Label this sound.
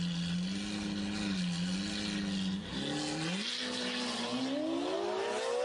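car engine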